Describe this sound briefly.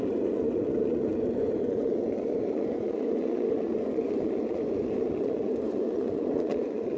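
Longboard wheels rolling fast over asphalt, a steady loud rolling roar with no break.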